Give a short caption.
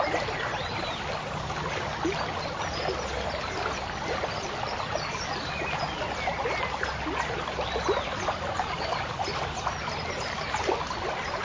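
Steady running water of a small stream, babbling without a break, with a few faint high chirps over it.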